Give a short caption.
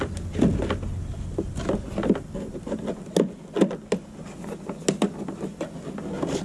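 Plastic line-set cover duct being handled and pushed onto its elbow fitting against a block wall, with many short plastic clicks and knocks.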